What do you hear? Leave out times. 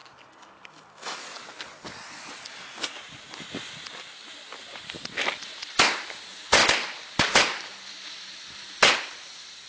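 Weco 20-cracker Chinese firecracker chain going off.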